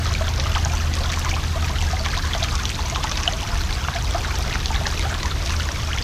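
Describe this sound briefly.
Small shallow forest brook bubbling and trickling over stones: a steady babbling rush of water.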